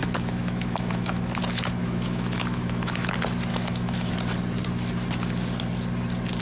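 Plastic sheet protectors and photo-card sleeves in a ring binder crinkling and rustling as pages are turned and handled, in faint scattered crackles over a steady low hum.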